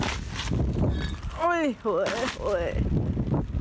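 Wind buffeting the microphone in a rainstorm, a heavy low rumble with sudden loud bursts of noise early on. A voice calls "oye" twice.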